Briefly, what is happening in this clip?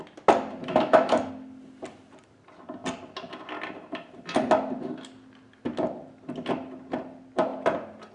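Mini lathe tailstock being set onto the lathe bed and slid along the ways: a run of irregular metal clunks and scrapes, a few of them ringing briefly.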